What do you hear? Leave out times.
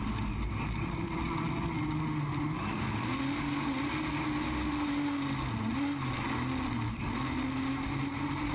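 V-drive race boat's engine running hard, its pitch rising and falling as the throttle is eased and reopened.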